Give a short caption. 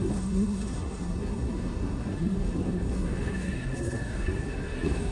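Coal train's freight cars rolling past close by: a steady rumble of steel wheels on rail.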